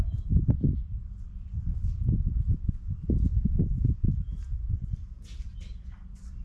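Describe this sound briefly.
Wind rumbling on the microphone.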